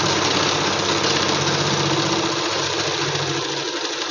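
Sewing machine running steadily as it stitches a seam through folded cotton fabric, its low motor hum dropping away near the end as it slows.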